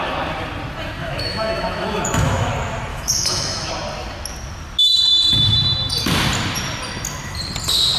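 Pickup basketball on a hardwood gym court: short, high sneaker squeaks and a basketball bouncing, echoing in a large hall. A sharp knock about four and a half seconds in is the loudest sound.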